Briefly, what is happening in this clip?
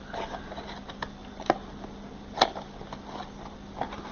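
A cardboard Funko Mystery Mini blind box is handled and opened, and the black foil bag inside is crinkled and torn open. The sound comes as bursts of crinkling and tearing with small clicks, and quieter pauses between.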